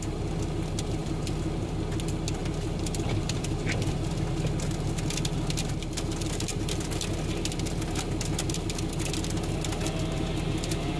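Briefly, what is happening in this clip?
2017 Ram 3500's 6.7-litre Cummins turbo-diesel inline-six idling steadily, heard from inside the cab.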